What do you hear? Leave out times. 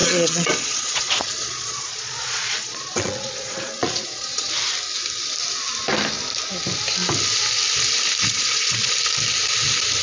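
Garlic-ginger paste sizzling as it fries in hot oil in an aluminium pot, with a steel spoon scraping and clicking against the pot as it is stirred.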